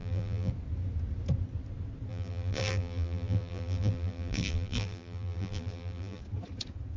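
Diagonal cutters snipping plastic zip ties on a car seat's wiring loom: a few sharp snaps, the loudest about two and a half seconds in and another a second and a half later, with lighter clicks between them.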